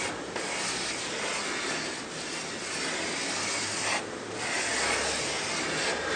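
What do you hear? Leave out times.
Pencil lead rubbing across a large sheet of drawing paper as a design is sketched out: faint, continuous scratching strokes, broken by a few short pauses as the pencil lifts.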